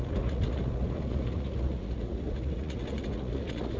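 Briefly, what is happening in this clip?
Steady loud rumble of wind buffeting the microphone and a wheeled dog-sled rig rolling fast over a rough dirt trail behind a husky team, with a few brief knocks from the rig.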